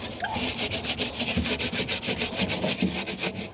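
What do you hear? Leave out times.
A scrub pad rubbing hard on the wet plastic inner wall of a fridge box in rapid back-and-forth strokes, scouring off algae.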